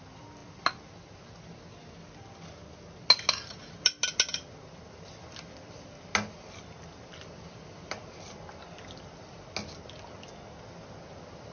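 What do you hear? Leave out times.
Metal ladle clinking against the pot while skimming scum off simmering sea bream pieces.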